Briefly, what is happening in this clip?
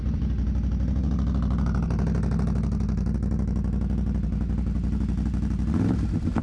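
Can-Am Renegade XXC 1000 quad's V-twin engine breathing through an RJWC dual exhaust with its noise reducers fitted.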